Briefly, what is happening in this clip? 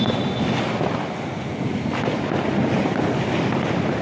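Distant Diwali firecrackers and fireworks going off across the city: irregular sharp bangs and pops, some with a short whistle.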